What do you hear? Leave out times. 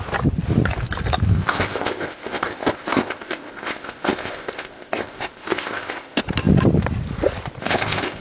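Scattered clicks, knocks and scrapes of gloved hands, boots and metal climbing gear against rock during a rock scramble, picked up close by a helmet-mounted camera, with a few louder rushes of handling noise.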